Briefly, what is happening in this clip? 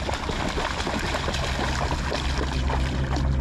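A dog splashing through shallow flooded-field water on a retrieve, with many small splashes.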